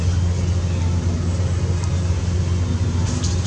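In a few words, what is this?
monkey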